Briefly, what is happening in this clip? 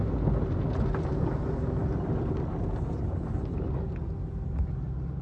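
Car wash water spray pounding on the car's roof and windows, heard from inside the cabin as a steady heavy rush like a downpour, with a low machine hum under it.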